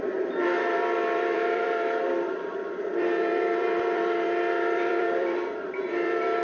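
A model diesel locomotive's onboard sound system playing a multi-chime air horn: two long blasts, with a third starting near the end, over a continuous steady diesel engine sound.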